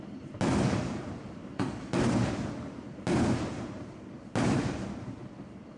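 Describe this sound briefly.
A 25-shot fireworks cake of gold sizzling willow and red strobe shells firing in sequence.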